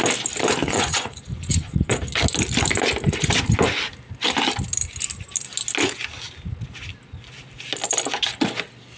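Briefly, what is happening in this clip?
Kitten playing with a small ball in a cardboard box.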